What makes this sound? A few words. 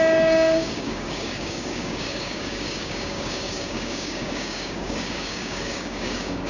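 train horn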